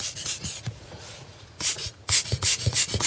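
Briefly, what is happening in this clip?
Quick, repeated puffs of breath blown onto wet alcohol ink to push it across the paper.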